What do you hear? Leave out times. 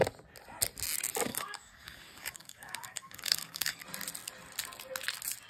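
Foil wrapper of a trading-card booster pack crinkling and tearing as it is pulled open by hand, in a string of irregular sharp crackles.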